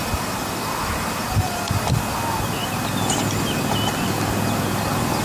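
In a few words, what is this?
outdoor ambience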